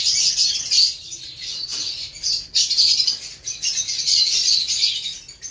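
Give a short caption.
Many lovebirds chattering and chirping together, a dense, continuous high-pitched chorus that swells and dips with a few short lulls.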